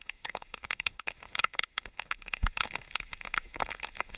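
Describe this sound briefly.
Heavy rain hitting the microphone as a dense, irregular crackle of drops.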